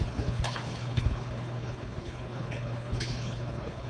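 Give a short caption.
Eating sounds.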